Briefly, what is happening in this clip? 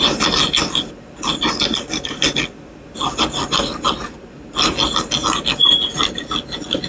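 A toothpick scratching through wet paint on a wooden board as it swirls the paint.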